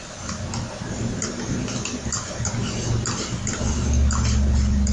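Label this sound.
computer mouse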